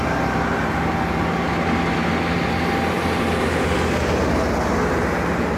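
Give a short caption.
Road traffic passing: three-wheeler auto-rickshaws and cars driving by, a steady low engine hum under rushing tyre noise.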